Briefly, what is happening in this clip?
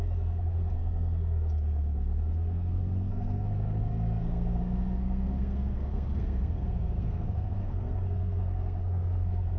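1973 VW SP2's air-cooled flat-four with dual 40 carburettors and stainless exhaust, heard from inside the cabin while driving: the engine note climbs under acceleration and drops back at gear changes.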